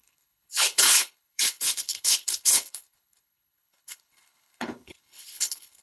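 Masking tape being pulled off the roll in several quick tugs, the first one the longest. This is followed by a knock and some rustling of the tape being handled.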